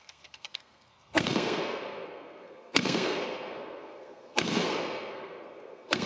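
Zastava M77-PS semi-automatic rifle in .308 firing five single shots, roughly one and a half seconds apart, each bang followed by a long echo dying away.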